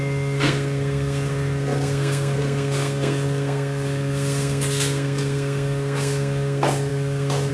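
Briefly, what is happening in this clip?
Steady low electrical hum throughout.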